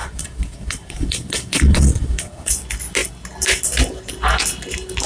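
Metal spoon stirring thick jam in a small plastic cup, with irregular clicks and short scrapes as it knocks and rubs against the cup's sides.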